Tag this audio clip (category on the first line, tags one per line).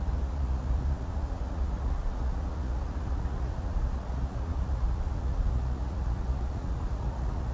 Soundscapes > Nature
data-to-sound
natural-soundscape
field-recording
soundscape
artistic-intervention
sound-installation
weather-data
phenological-recording
modified-soundscape
nature
alice-holt-forest
raspberry-pi
Dendrophone